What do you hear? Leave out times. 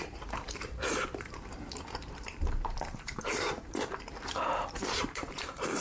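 Close-miked eating of spicy braised fish with chopsticks: irregular smacking, chewing and slurping, with sharp clicks of the chopsticks against the bowl.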